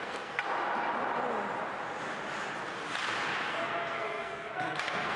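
Ice hockey play: skates scraping on the ice, with a couple of sharp clacks of stick on puck or boards, about half a second in and near the end. Players and spectators call out over it.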